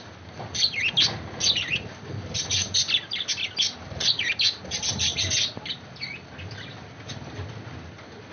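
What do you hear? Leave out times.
Budgerigar bathing in a small plastic water dish, fluttering its wings to splash in short bursts.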